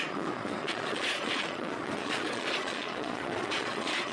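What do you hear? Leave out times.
A Škoda ForCity low-floor tram passing close.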